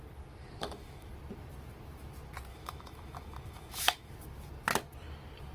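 Small metal screwdriver parts clicking as they are handled: a bit and bit extender pulled apart and set down, with a few light clicks early and two sharper clicks about four and five seconds in.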